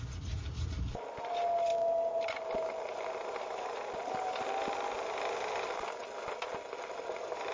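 An abrasive scouring pad scrubbing across a plastic motorcycle side panel in repeated one-direction strokes, with a few light clicks. The pad is scuffing off the glossy clear coat so that primer will stick.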